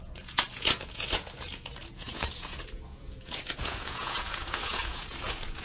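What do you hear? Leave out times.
Foil wrapper of a baseball card pack being torn open and crumpled by hand.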